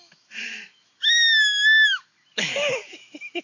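A baby squealing and laughing on a swing: a sharp breath in, one long high-pitched squeal lasting about a second, then a burst of quick giggles.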